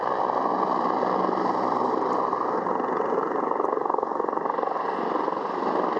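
Steady engine drone that holds level and unchanging, starting abruptly just after the beginning.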